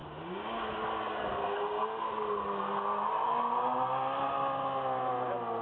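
Hill-climb race car engine at high revs, its note dropping in pitch twice, just after the start and near the end, and climbing in between, loudest around the middle.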